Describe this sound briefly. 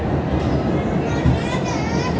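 New York City subway N train heard from inside the car while running.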